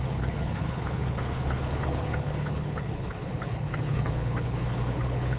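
Truck engine running steadily under way, heard from inside the cab as a low, even drone. A light ticking repeats about three times a second over it.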